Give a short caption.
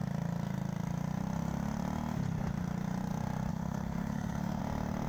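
Motorcycle engine running steadily while riding, its note shifting up and down a few times, with low rumble from the ride.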